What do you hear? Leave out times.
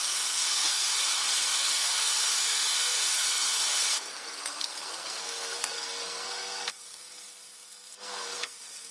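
MIG welding arc burning in a joint between a half-inch hot-rolled round-bar truss and steel tubing.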